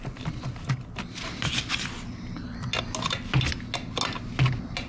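Quick, irregular metal clicks from a ratcheting wrench run down on the bar nut of a Homelite Super 2 chainsaw, along with the chain links rattling as the chain is seated on the bar. The clicks come thicker and more regular about three seconds in.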